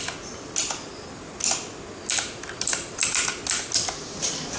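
Computer keyboard typing: irregular keystrokes, some in quick clusters, with short pauses between them.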